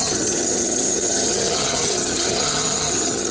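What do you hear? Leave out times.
Pneumatic carving hammer running against a steel chisel cutting into marble, a steady mechanical chatter whose pitch rises and falls repeatedly.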